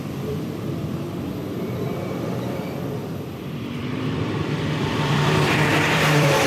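Road traffic: a steady rumble of passing vehicles, with one vehicle coming closer and passing loudest near the end.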